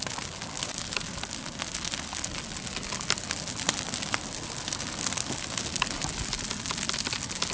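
Dry grass and shrubs burning in a brush fire, crackling with many sharp, irregular pops over a steady hiss.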